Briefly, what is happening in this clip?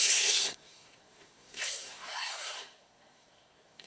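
Tent door zipper being pulled open in four strokes.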